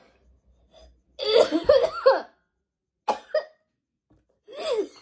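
A woman coughing in three bouts, the first about a second and a half in the longest and loudest, a reaction to the burning chili heat of the Jolochip she has eaten.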